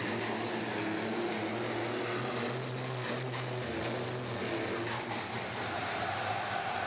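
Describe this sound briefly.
Turbocharged engine of a red International pulling tractor running flat out through a pull.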